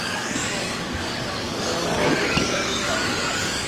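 Several radio-controlled dirt oval race cars running laps together, their electric motors whining high, the pitches rising and falling as the cars speed up and slow through the turns.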